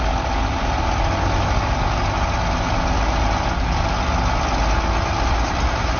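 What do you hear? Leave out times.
Diesel engine of a 1991 International 2554 dump truck idling steadily, heard close up at the open engine bay.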